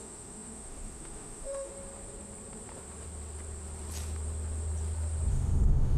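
A steady, high-pitched trill of crickets in the grass, which stops about five and a half seconds in. A louder low rumble of a car's cabin on the road then takes over.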